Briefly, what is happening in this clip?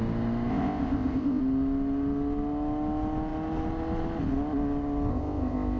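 Yamaha R6 inline-four through an SC Project exhaust, pulling away from low revs and accelerating up through the gears. Four quick upshifts break the note, and in each gear the pitch climbs slowly.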